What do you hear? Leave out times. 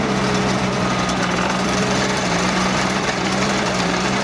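HUDDIG backhoe loader's diesel engine working under load while its cable plough is dragged through the verge soil, a dense mechanical clatter.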